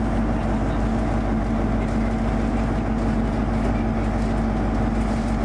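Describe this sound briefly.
Class 43 InterCity 125 diesel power car idling at a standstill: a loud, steady engine drone with a constant low hum.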